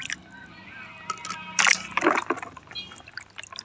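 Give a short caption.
Water dripping and sloshing in a plastic tub as a wet plastic toy is handled in it.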